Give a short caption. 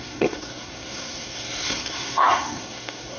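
Snow being scooped and packed by hand.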